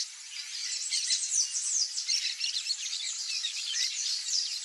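Rapid, high, descending chirps of small birds calling in the background, over a steady high insect buzz; the chirping is densest through the middle of the stretch.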